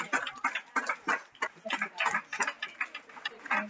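Scattered, uneven hand clapping from a seated crowd of students.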